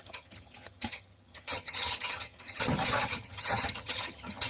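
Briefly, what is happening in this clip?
Aluminium articulated multi-position ladder being folded at its hinge and swung up into place.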